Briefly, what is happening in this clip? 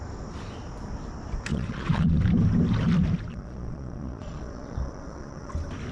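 A person wading in shallow river water beside a plastic kayak.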